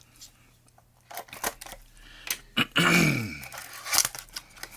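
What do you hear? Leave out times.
A foil trading-card pack wrapper being torn open and crinkled by hand.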